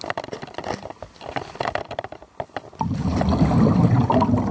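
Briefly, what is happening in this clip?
Scuba diver's regulator breathing, heard underwater.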